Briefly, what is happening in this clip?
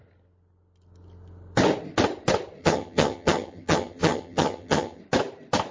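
Pistol gunfire from two pistols fired one-handed.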